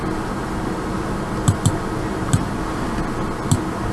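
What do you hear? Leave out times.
Computer mouse button clicking: about seven short, sharp clicks at uneven spacing, some in quick pairs, over a faint steady hum.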